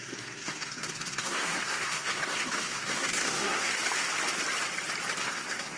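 1997 Mariner 9.9 hp four-stroke outboard motor running in a test barrel. About one and a half seconds in, the throttle opens and the engine speeds up, its propeller churning and splashing the water in the barrel.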